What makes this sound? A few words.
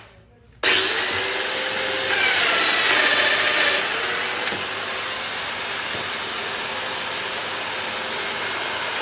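domino joiner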